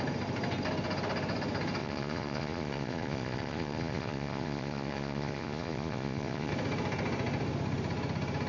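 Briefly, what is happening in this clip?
Truck-mounted borehole drilling rig running and drilling into the ground, its engine and drill head giving a loud, steady mechanical rattle.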